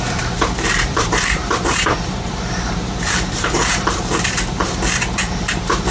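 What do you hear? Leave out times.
Kitchen shears cutting through a bundle of dried rice noodles: crisp snips and brittle crackling in short clusters with pauses between them.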